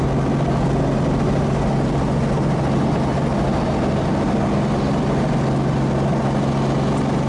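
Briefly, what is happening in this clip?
Robinson R44 helicopter's piston engine and rotors running with a loud, steady drone, heard from the cabin as it hovers down and settles onto the landing pad.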